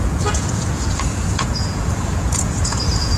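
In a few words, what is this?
air filter frame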